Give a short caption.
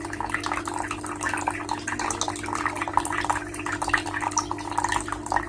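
Water trickling down a small homemade tabletop rock-waterfall fountain and splashing into its basin, with a constant patter of drips. A steady low hum runs underneath.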